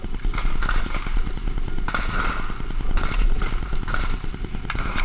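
Irregular soft knocks and rattles as a shooter moves with a carbine between positions: footsteps on dirt and the clatter of rifle and gear, with a magazine change near the start. No shots are fired.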